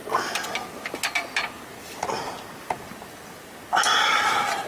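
Light clicks and taps of metal hardware in an electrical meter base as a lug and its set screw are worked into place, then a harsher scrape lasting about a second near the end.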